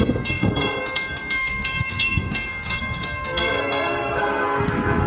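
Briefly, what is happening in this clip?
Freight locomotive's air horn sounding its grade-crossing warning.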